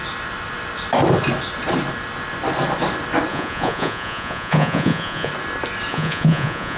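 Siamese kitten's paws thumping and scratching on a large cardboard box: a sharp knock about a second in, light scattered scratches, and two more thumps in the second half as it gets up onto the box.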